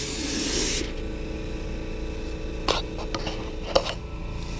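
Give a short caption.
Gravity-feed paint spray gun hissing as it sprays paint onto a truck door.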